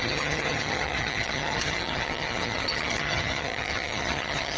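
Soap-making machinery running, a steady mechanical clatter with irregular sharp clicks and knocks.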